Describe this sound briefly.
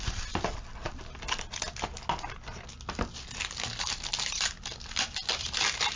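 Packaging of a box of football trading cards being torn open and crumpled, a busy crinkling with many sharp snaps and crackles.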